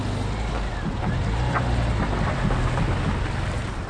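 A small car's engine running as the car drives slowly off over a wet dirt track, a steady low hum with tyre and road noise.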